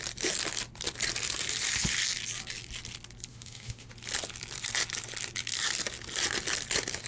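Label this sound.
card pack wrapper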